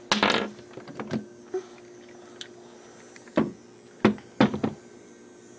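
Small electric motor of a battery-powered toy train whirring steadily, with several sharp clicks and knocks from the toy and wooden track being handled, the loudest about half a second in and again around three and a half to four and a half seconds in.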